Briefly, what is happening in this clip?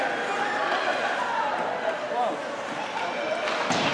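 Ice hockey game in a large rink: several sharp impacts against the boards.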